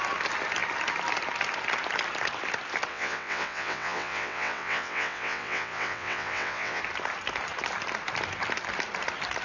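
Audience applauding steadily. A few voices call out over the clapping near the start and again near the end.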